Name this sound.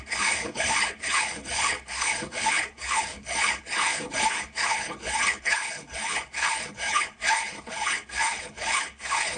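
hacksaw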